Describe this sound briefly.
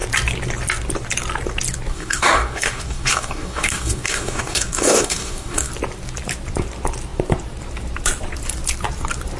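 Close-miked biting and chewing on spicy braised beef feet.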